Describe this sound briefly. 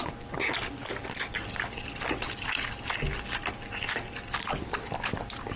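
Close-miked chewing of malatang.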